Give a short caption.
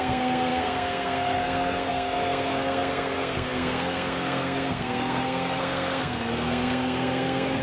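Off-road 4x4's engine revved hard and held at high revs under load climbing a muddy hill.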